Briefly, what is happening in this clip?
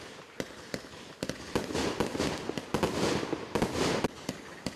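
A 120-shot, 30 mm firework cake firing in rapid volleys: a dense run of launch thumps, bursts and many sharp pops, coming in several waves with short lulls between.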